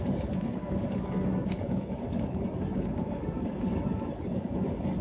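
Jet engines of an Airbus A320-family airliner at takeoff power, heard from inside the cabin during the takeoff roll: a loud, steady, dense noise.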